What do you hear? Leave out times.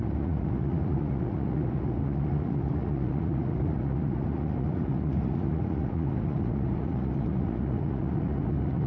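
Steady cabin noise of a jet airliner in flight, a continuous drone of engines and rushing air heard from a window seat.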